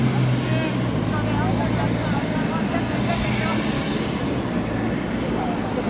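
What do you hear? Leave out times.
Short shouts and calls from voices across a football pitch during open play, in a few scattered bursts.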